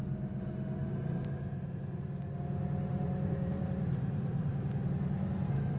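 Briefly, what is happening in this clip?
MAN Lion's City city bus heard from inside the passenger cabin while driving: steady engine running with a whine that rises and falls in pitch as the bus gathers and loses speed.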